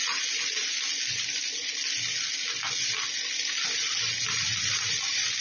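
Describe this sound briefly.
Spiced rice sizzling in a non-stick frying pan as a wooden spatula stirs and turns it, with scattered light scrapes and knocks of the spatula against the pan. A steady low hum runs underneath.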